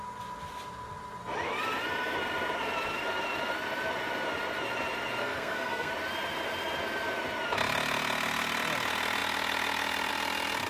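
Breville Oracle Touch BES990's built-in burr grinder running on manual grind. A faint steady whine comes first, and about a second in it turns loud as the beans are ground, with a wavering whine over the grinding noise. The sound changes about seven and a half seconds in and stops about a second before the end; the repairer then judges the grinder itself to be at fault.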